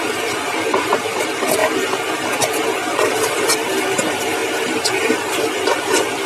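Scattered light clicks and taps as sliced onion and garlic are tipped off a plate into a blender jar, the sharpest about three seconds in and near the end, over a faint steady hum.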